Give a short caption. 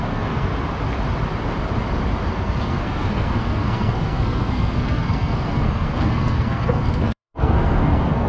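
Steady background noise of road traffic carried into an open-sided station concourse.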